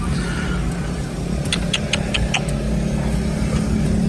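A Toyota Corolla's engine idling with a steady low hum, and a quick run of five or six light plastic clicks a little under two seconds in as the loose centre dashboard panel and head unit are handled.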